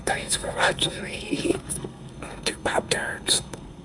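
A man whispering close to the microphone, broken by sharp mouth clicks.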